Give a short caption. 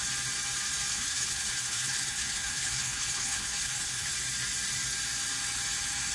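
Small Lego electric motor and its gearing turning a Technic turntable, a steady whir with an even high tone.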